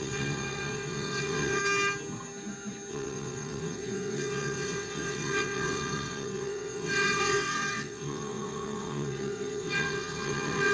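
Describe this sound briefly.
CNC router spindle running with a steady whine while its bit cuts a wooden blank turning in the rotary-axis chuck.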